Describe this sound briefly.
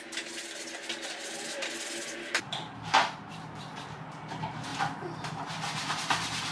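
A rag or sponge being scrubbed back and forth over removed plastic car interior trim pieces and a sunroof panel, cleaning them: a steady rough rubbing hiss, with a few knocks as the parts are handled.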